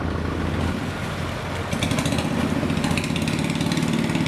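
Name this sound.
boat engine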